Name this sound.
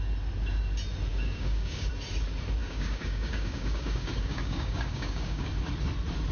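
freight train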